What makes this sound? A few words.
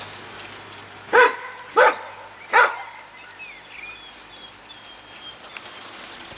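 puppy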